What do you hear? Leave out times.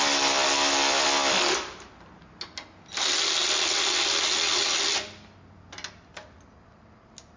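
Cordless electric ratchet running cylinder head bolts down into a Jeep 4.0 inline-six block ahead of torquing.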